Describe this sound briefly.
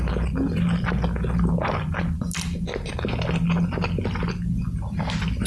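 Close-miked chewing of a mouthful of spaghetti in tomato sauce.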